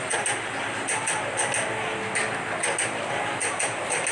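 Light ticking: short sharp clicks, mostly in pairs, about one pair every two-thirds of a second, like a clock's tick-tock.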